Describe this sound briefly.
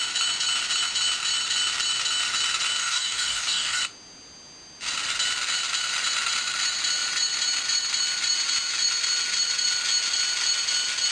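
H0-scale model switcher locomotive running slowly, its motor and gearing giving a steady high-pitched whine.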